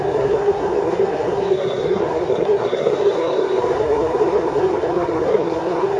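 Hankyu electric train running along the tracks: a steady rumble of wheels on rail with a steady hum. A faint high squeal comes in about one and a half seconds in and fades again.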